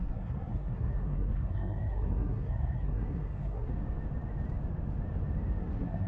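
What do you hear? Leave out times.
Volvo FH truck heard from inside its cab while driving on a motorway and picking up speed: a steady diesel engine hum with tyre and road rumble.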